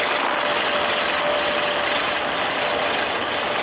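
Siemens Desiro BR642 diesel multiple unit running as it approaches, a steady engine drone with a faint held tone. There is a brief click just after the start.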